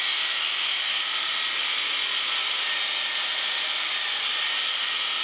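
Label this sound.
sheep shears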